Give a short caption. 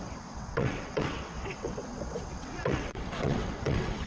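Construction-site noise.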